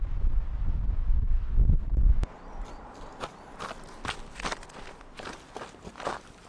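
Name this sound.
wind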